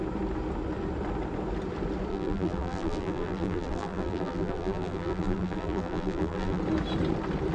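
Philips HD9318/21 electric kettle, filled to its 1.7-litre maximum, at the boil: a steady rumbling, bubbling noise.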